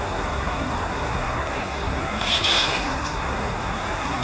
Nyker Strandvej, Rønne, Denmark - Wind in pin tree woods
Wind sounds on pine trees canopy and trunk bending. Distant traffic and lawnmower.
Vent au sommet des pins et tronc se pliant. Bruit de trafic lointain et une tondeuse à gazon.
12 May 2017